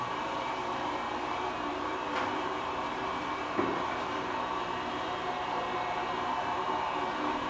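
Electric fish-grinding and mixing machinery running with a steady motor hum and whine, with a short knock a little under four seconds in.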